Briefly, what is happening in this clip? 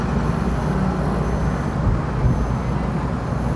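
Steady road noise and wind rumble from a car driving across a bridge, picked up by a phone held out of the car window.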